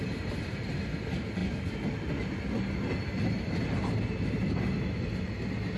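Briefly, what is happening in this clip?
A freight train's wagons rolling steadily past on the track, a continuous rumble with wheels clacking over rail joints.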